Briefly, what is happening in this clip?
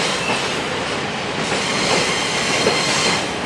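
Loaded or empty open hopper wagons of a freight train rolling past on a curve: a steady clatter of wheels over rail joints with short clicks, and a thin high wheel squeal from the curve.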